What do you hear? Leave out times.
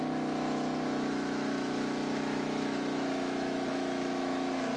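Open-header V8 engine of a Ford Ranger mud truck revving unevenly as it pushes through deep muddy water.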